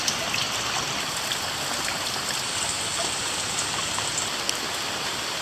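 Steady rain falling on grass and garden foliage: an even hiss with a few faint drop ticks scattered through it.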